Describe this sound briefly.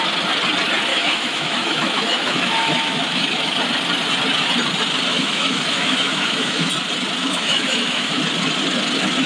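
Snack-food production line machinery running: the steady, even din of a continuous frying line and the factory equipment around it, with no pauses or changes.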